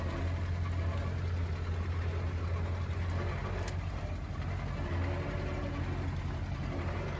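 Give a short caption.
Diesel engine of a plowing machine running steadily with a strong low hum, with a few short knocks and rattles now and then.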